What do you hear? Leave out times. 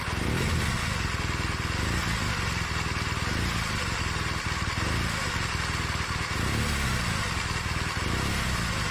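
BMW R1200GSA LC liquid-cooled boxer-twin engine idling steadily in neutral, warm, with a ticking noise that gets more obvious the hotter the engine gets; the shop is checking the valve clearance as the cause.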